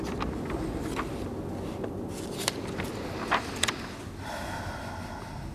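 Handling of a large book's paper pages close to a lectern microphone, with a few sharp clicks about two and a half and three and a half seconds in, over low steady background noise.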